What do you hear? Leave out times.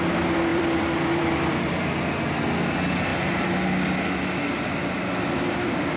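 Diesel engines of a Thai 'Sprinter' diesel multiple unit (a British-built Class 158) running under power as it pulls out and passes, with wheel and rail noise over a steady engine hum.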